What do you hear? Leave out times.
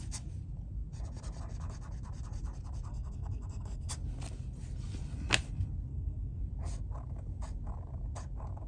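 Flexible fountain pen nib scratching across paper while writing cursive letters and loops, in strokes of varying length with short pauses between them.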